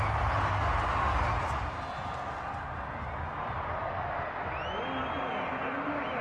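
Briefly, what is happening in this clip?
Stadium crowd noise following a try.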